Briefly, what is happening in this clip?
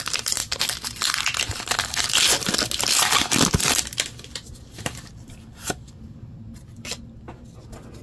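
Foil wrapper of a Pokémon card booster pack being torn open and crinkled by hand.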